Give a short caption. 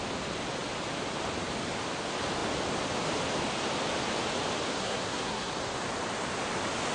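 Sea waves washing in.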